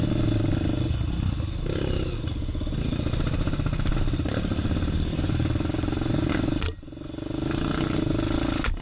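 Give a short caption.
Single-cylinder four-stroke trail bike engine running under constantly changing throttle, heard from on board, with the bike's chassis clattering over rough ground.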